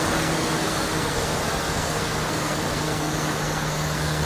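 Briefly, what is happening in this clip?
Onboard sound of an Extra 330L radio-controlled model aeroplane in flight: its motor and propeller give a loud, steady drone under a heavy rush of airflow noise.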